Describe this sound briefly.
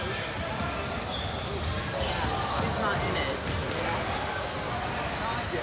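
Basketball bouncing on a hardwood gym floor during a youth game, with the indistinct voices of players and spectators echoing in the large hall.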